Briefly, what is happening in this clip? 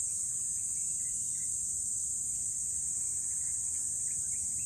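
A steady, high-pitched chorus of insects that never lets up, with faint scattered bird calls and a low background rumble underneath.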